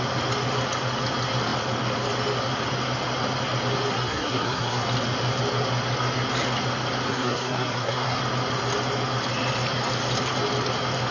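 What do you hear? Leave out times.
Tap water running steadily from a sink faucet onto a hand-held mesh strainer, with a steady low hum underneath.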